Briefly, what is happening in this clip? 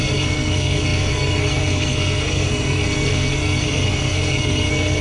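Fishing boat's engine running steadily: a loud, even drone with a constant hum over it.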